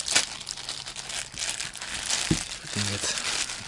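Clear plastic bag crinkling and rustling as it is pulled and crumpled around a cardboard box, with a single dull thump about two and a half seconds in.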